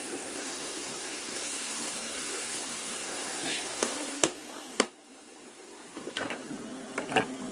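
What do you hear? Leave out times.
Butter sizzling in a steel wok as chopped garlic and ginger fry in it, with a few clinks and scrapes of a spatula against the pan.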